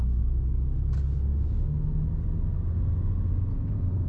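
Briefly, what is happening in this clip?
Volkswagen T5 Transporter's 84 hp 1.9 TDI four-cylinder turbodiesel pulling hard under acceleration, heard from inside the cab over steady road drone.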